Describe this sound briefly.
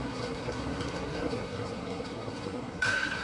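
TGV Lyria train at a station platform: steady rail running noise.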